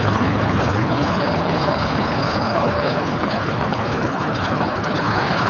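Steady city traffic noise, a low even rumble with a few faint ticks.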